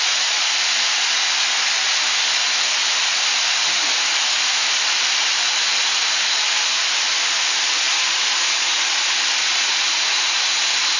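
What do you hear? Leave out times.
Homemade magnetic pulse motor running steadily at speed: an even hiss with a faint, steady high whine.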